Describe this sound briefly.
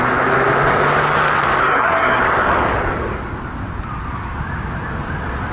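Daihatsu Copen pulling away hard and accelerating up the road.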